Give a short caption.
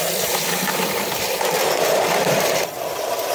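An Ace Trains O gauge Pannier Tank model locomotive and its coaches running on garden-railway track.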